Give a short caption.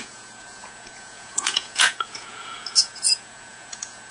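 Small sharp clicks and taps of plastic and metal as a Samsung GT-S7560 smartphone is taken apart by hand with a precision screwdriver.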